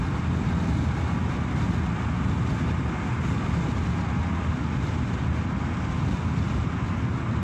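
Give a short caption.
Steady cabin noise of a moving car: a low rumble of tyres and engine under a hiss of wind and road noise.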